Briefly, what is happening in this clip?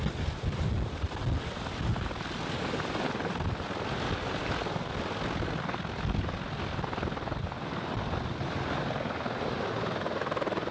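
CH-53E Super Stallion heavy-lift helicopter lifting off and flying away: steady rotor and engine noise with rotor-wash wind buffeting the microphone.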